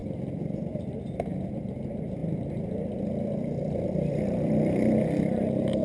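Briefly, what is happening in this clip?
Several racing kart engines running out on the track together.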